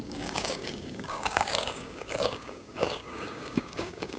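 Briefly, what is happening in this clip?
Crunchy biting and chewing of food close to the microphone, with many sharp crunches in quick succession.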